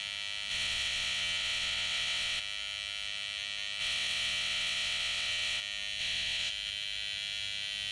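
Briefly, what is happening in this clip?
Philco Dual Action Maxx PCR12P hair clipper's motor running steadily at about 6,100 rpm, a constant high-pitched buzz. The machine has been freshly cleaned after running stiff.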